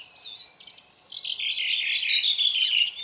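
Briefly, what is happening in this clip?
Caged songbird singing a run of loud, repeated phrases, many of them falling sweeps of notes, with short pauses between.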